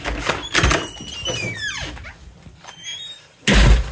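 A house door being opened and let go: a knock about a second in, a short squeak falling in pitch around two seconds, then a loud, heavy thump near the end.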